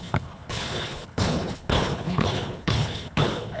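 A basketball bouncing on an asphalt court: a series of thuds about every half second, each dying away quickly.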